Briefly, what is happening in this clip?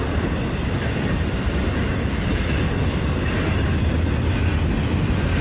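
Florida East Coast Railway freight train's container cars rolling steadily past at close range: a continuous low rumble of steel wheels on the rails.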